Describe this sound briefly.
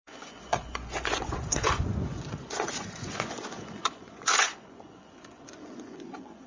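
Metallic clicks and clanks of a Desert Tech MDR rifle being worked by hand to clear a jam.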